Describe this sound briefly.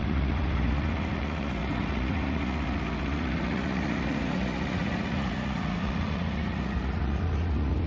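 PSA 1.6 16-valve four-cylinder engine, fitted with individual throttle bodies and run by a Megasquirt plug-and-play ECU, idling steadily at an even pitch.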